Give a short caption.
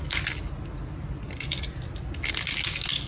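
Crisp fried papdi wafers crushed and broken by hand, crackling and crunching.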